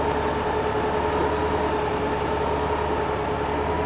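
Steady mechanical drone with a constant whine that holds one pitch throughout.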